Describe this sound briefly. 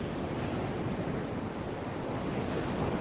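Ocean surf.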